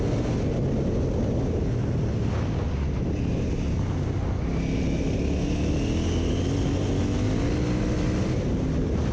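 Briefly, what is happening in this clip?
KTM 950 Super Enduro R's 942 cc V-twin running hard on a gravel track. Its note rises again and again as the bike accelerates, with short dips between the climbs.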